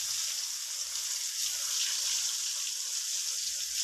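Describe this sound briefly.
Katla fish pieces, rubbed with turmeric and salt, sizzling loudly in hot mustard oil in a steel kadai. The sizzle starts suddenly as the first piece drops into the oil and stays steady as more pieces are added one by one.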